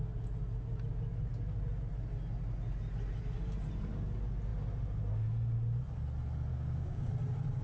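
Chevrolet 350 cubic-inch V8 heard from inside the car's cabin while driving off. The engine note rises from about five seconds in and dips briefly at about six seconds as the four-speed overdrive automatic, fitted with a shift kit, shifts up with a firm shift.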